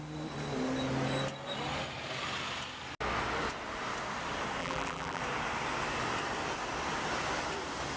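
Street traffic. A road vehicle's engine runs with its pitch rising and falling, then after an abrupt cut about three seconds in there is a steady noise of traffic as a city tram approaches along its tracks.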